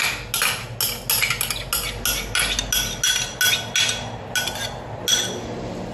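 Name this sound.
glass jar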